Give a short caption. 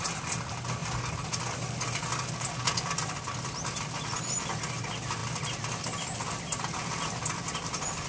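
Outdoor ambience.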